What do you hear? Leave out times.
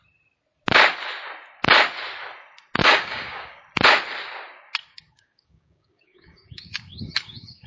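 Five shots from a Beretta 950B Minx semi-automatic pistol in .22 Short. The first shot comes alone.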